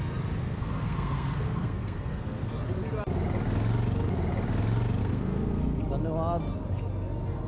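Street traffic, with motorbikes running and passing close, and a low engine rumble that swells in the middle. A person laughs briefly near the end.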